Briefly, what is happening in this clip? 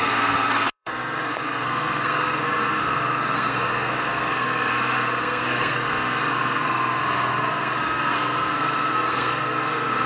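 Motorboat engine running steadily at cruising speed, with water rushing past the hull and wake.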